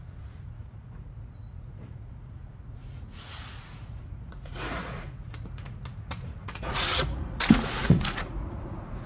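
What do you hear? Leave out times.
Brown kraft masking paper rubbed and rustled by hand on a worktable, with a tape roll pressed across it, in several spells of scraping paper noise.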